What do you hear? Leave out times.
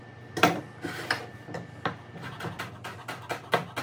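Chef's knife mincing a shallot on a wooden cutting board: runs of quick chops broken by short pauses.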